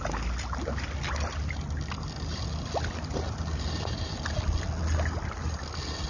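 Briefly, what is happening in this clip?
Wind buffeting the microphone, with river water lapping against shoreline rocks and a few light knocks.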